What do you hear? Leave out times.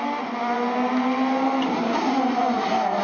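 World Rally Cars with turbocharged 1.6-litre four-cylinder engines driven flat out through a tarmac stage, starting with a Ford Fiesta RS WRC. The engine note climbs through each gear and drops at every upshift, over and over as cars come through in turn.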